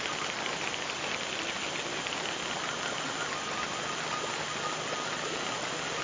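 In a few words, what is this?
ambience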